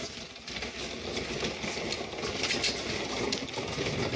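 A miniature toy truck pulled along on a string, its wheels rolling over rough concrete in a steady rumble.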